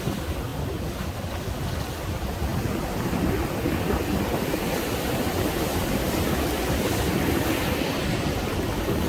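Ocean surf breaking and washing up a sandy channel between rocks, a steady rush that swells a little about halfway through, with wind rumbling on the microphone.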